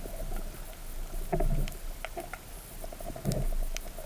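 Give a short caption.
Underwater sound through an action camera's waterproof housing.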